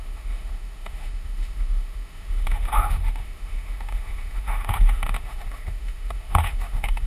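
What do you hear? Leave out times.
Wind buffeting a helmet-mounted camera's microphone as an uneven low rumble.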